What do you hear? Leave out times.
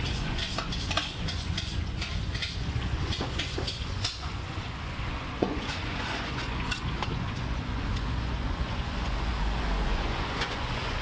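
Hot oil sizzling steadily in a large wok as battered durian and champedak pieces deep-fry.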